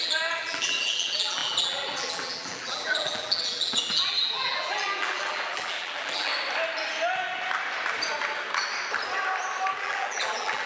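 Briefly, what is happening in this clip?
Live game sound in a school gymnasium: a basketball dribbling on the hardwood court amid crowd chatter and shouts, echoing in the large hall.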